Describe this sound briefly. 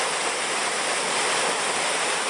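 Small 2.5 m mountain waterfall pouring over rock into its stream: a loud, steady rush of falling water.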